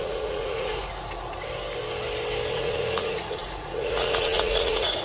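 Electric drive motor and gearbox of a toy RC wheel loader whining in spurts as it drives over dirt, stopping and starting with the throttle. A burst of rattling and clicking comes about three and a half seconds in.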